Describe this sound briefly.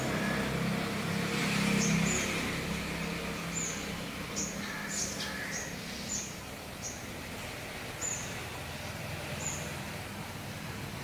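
Road traffic rumbling steadily.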